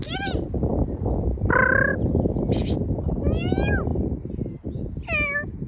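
A domestic cat meowing four times, about every one and a half seconds; each call rises and then falls in pitch.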